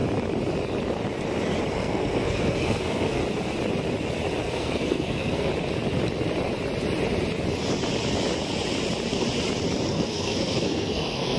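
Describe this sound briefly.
Steady wind noise buffeting the microphone, mixed with waves breaking and washing up the shore.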